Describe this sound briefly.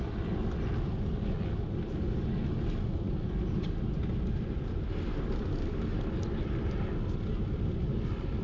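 Steady wind rush and road rumble on an action camera's microphone while riding a fixed-gear bicycle.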